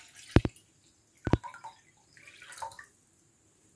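Last drops of water falling from a glass jar into water in a saucepan: two clear drips about a second apart, then a fainter one.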